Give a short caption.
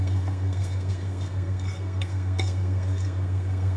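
Light clinks and taps as sliced onion, ginger and garlic are tipped from a ceramic plate onto fish in a pan.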